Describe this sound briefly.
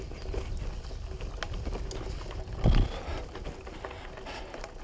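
Loaded mountain bike ridden up a rough, dusty track.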